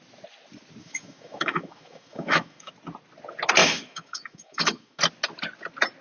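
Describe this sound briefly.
A run of irregular clicks, taps and light knocks of things being handled.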